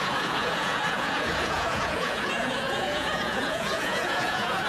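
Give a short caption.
Studio audience laughing and chuckling without a break, with no one on stage speaking.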